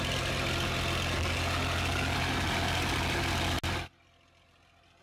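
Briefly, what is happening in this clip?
Tractor diesel engine running loudly and steadily at close range with a deep hum.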